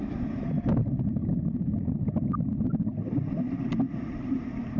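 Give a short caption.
Underwater sound in a swimming pool picked up through the camera: a steady low rumble.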